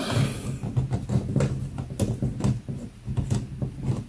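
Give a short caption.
Plastic LEGO Technic parts knocking and clicking against each other as a tray built from Technic frames is slid by hand into the bottom of the sorter's frame: a series of light, irregular clicks.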